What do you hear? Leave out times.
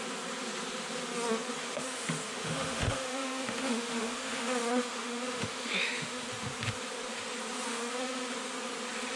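A swarm of honey bees buzzing close by, a steady low hum throughout, with a few scattered short knocks and bumps.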